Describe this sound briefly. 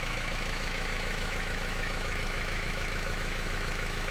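Engine on a test stand turned over by its starter motor.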